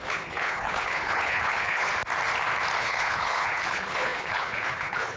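Congregation applauding after a point in a sermon, a steady spread of clapping that dies away about five seconds in.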